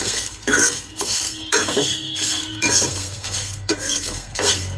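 Steel spoon stirring and scraping whole spices, lentils and curry leaves around a kadai as they are dry-roasted: repeated short scrapes of metal on the pan at an uneven pace.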